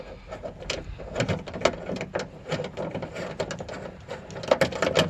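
Hand ratchet with a 10 mm socket clicking in irregular runs of quick clicks as it backs out a bolt holding the trunk latch. The clicking grows denser near the end.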